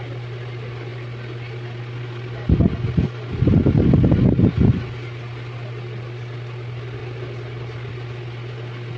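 Steady low mechanical hum, broken by louder, irregular low rumbling from about two and a half to four and a half seconds in.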